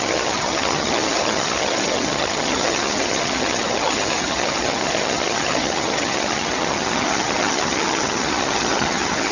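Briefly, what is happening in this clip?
River water flowing with a steady, even rushing.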